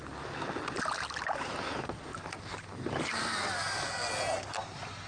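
Water splashing and sharp knocks and clicks against a plastic fishing kayak as a small largemouth bass is let go over the side. The knocks come singly, with one sharp click near the end.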